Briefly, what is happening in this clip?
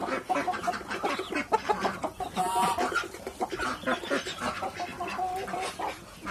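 Flock of domestic poultry calling while feeding.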